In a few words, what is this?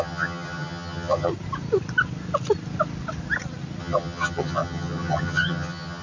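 francolin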